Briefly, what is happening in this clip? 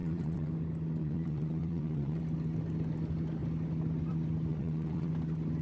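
Miniature railway diesel locomotive's engine running at a steady speed, heard from the carriage right behind it: an even drone that holds one pitch.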